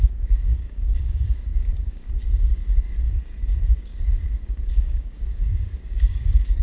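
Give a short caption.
Wind buffeting the microphone of a camera moving across open snow: an uneven low rumble in gusts, with faint scattered ticks from movement over the snow.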